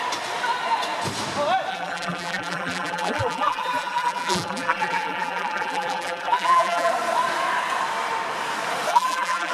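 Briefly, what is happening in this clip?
Ice hockey game sound: a crowd of voices chattering and calling out.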